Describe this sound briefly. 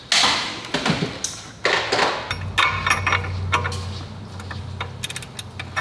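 Scattered clicks and knocks of hand tools and metal parts being handled while a downpipe is fitted in a Honda Civic Si engine bay, with a socket on an extension working a fitting.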